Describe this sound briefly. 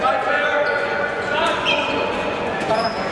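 Handball being played in an echoing indoor sports hall: the ball bouncing on the court amid many players' and spectators' voices.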